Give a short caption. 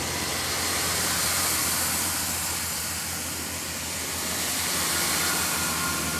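Underfloor diesel engines of a Class 166 Turbo diesel multiple unit running steadily as the train pulls out and draws away.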